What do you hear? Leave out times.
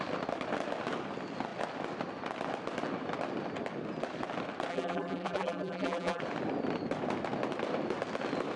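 Long strings of firecrackers going off on fishing boats across the harbour: a dense, unbroken rapid crackle of small bangs.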